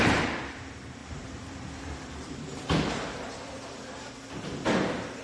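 Bowling lane sounds: three loud crashes, about three and then two seconds apart, each dying away quickly, as a bowling ball is thrown down the lane and the pins and pinsetter clatter. A steady low hum runs underneath.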